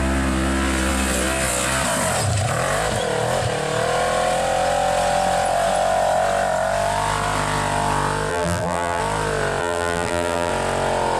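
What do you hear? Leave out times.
Rock bouncer buggy's engine revving hard in repeated surges, its pitch rising and falling as it claws up a loose dirt hill, with a few sudden drops where the throttle lets off.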